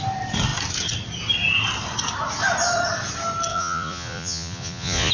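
Domestic canaries in a breeding cage chirping faintly: scattered short high cheeps and thin whistled notes, with a soft flurry of movement about four and a half seconds in.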